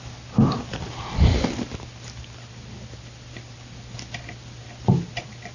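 Soft knocks and small clicks from handling a loudspeaker woofer and its wires at the cabinet's cutout. One knock comes about half a second in, another near five seconds, with scattered light ticks between, over a faint steady hum.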